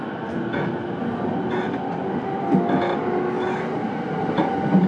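JR East E231-series commuter train heard from inside a motor car while running: a steady whine from the traction motors and gears, with a clack of wheels over rail joints about once a second, some in quick pairs.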